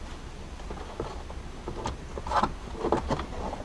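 Scattered light clicks and knocks of hands and tools working on plastic car dashboard trim, with a small cluster of louder knocks near the end, over a low steady hum.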